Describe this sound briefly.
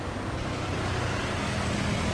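Engine noise of passing vehicles.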